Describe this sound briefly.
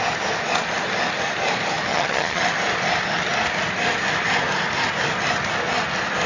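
Electric model trains running on a layout: a steady whir of small motors and wheels rolling on metal track, with faint light clicking over the rails.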